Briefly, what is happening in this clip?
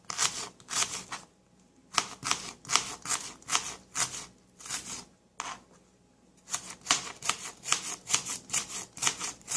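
Knife slicing a shallot on a plastic cutting board: a steady run of quick, crisp taps as the blade meets the board, broken by a few short pauses.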